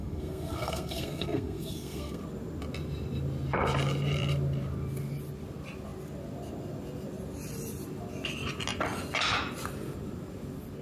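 Light knocks of wood on wood as a wooden serving tray is set down on a wooden tabletop, one sharp knock about four seconds in. Small wooden coasters are then clacked onto the tray, several quick taps around nine seconds in, the loudest of them near the end.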